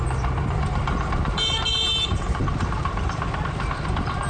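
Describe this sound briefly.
Heavy earthmoving machinery engine running steadily under load.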